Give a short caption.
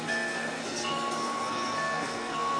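Wind chimes ringing.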